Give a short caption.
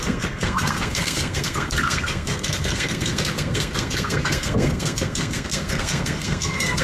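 Domestic tom turkeys in strut making a few faint, short calls at intervals over low background noise.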